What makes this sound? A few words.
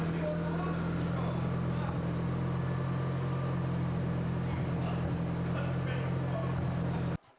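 car engine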